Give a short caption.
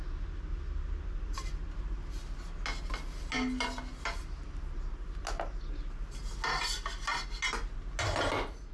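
Handling noises from unpacking a carbon road handlebar: scattered clicks and light knocks.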